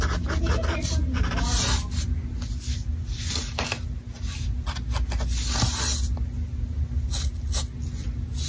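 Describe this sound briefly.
Sharpie marker scratching on sketchbook paper in many short, quick, faint strokes as fur lines are drawn.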